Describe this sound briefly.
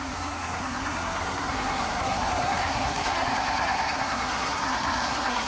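Detroit Diesel engine of an old Mudcat dredge running hard and steady.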